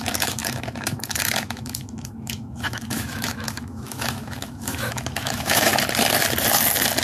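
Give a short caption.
Plastic Reese's Pieces candy wrappers being torn open and crinkled by hand as the candies are shaken out.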